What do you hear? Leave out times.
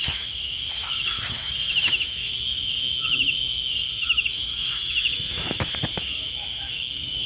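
Crickets chirping in a steady high chorus.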